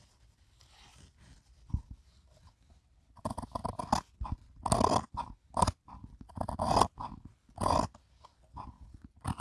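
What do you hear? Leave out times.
Scissors snipping along a sewn seam of a thin plaid fabric garment, in short crunchy cuts. A few cuts come early.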